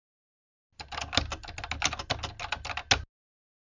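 Computer keyboard typing: a quick run of keystrokes starting about a second in and stopping abruptly about two seconds later.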